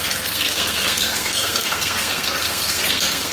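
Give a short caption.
Lush 'Shoot for the Stars' bath bomb fizzing as it dissolves in bathwater.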